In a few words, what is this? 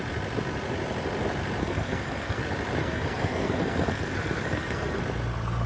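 tractor engine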